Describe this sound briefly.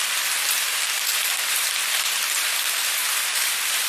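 Steady rain falling on a surface: an even hiss dotted with many small drop hits, holding the same strength throughout.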